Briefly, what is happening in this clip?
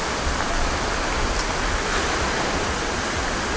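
Small sea waves breaking and washing up a sandy shore, a steady surf that swells louder a few times as bigger waves break.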